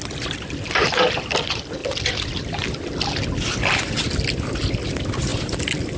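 Steady wind and water noise on a small fishing boat at sea, with a few short knocks; the loudest comes about a second in.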